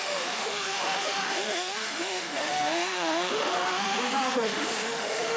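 Motocross dirt bike engines revving on the track, more than one at once, their pitch rising and falling with the throttle as they go through the turns.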